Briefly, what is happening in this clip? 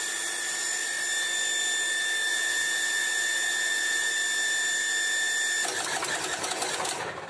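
Electric pump motor switched on through its starter panel, starting abruptly and running loudly with a steady high whine.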